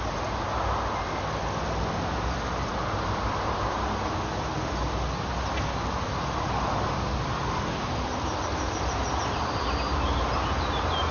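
Meadow nature ambience: a steady, even outdoor hiss with a low rumble beneath it, and a few faint bird chirps about two-thirds of the way through.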